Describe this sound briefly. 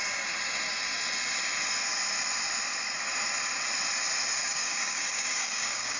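Small gas turbine engine of a radio-controlled model helicopter running at flight power: a steady high whine over a strong hiss, with the rotor whooshing as it hovers low.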